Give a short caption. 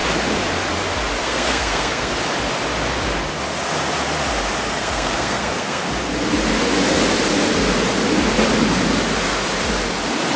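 Hurricane wind and rain from a high-end Category 4 storm: a loud, continuous rushing noise that swells and eases with the gusts.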